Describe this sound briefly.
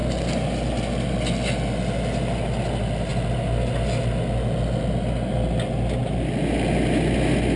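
Excavator-mounted Advance Forestry RDM 34 mulcher head, driven by a 55 hp hydraulic power pack, shredding brush, with its engine running steadily underneath.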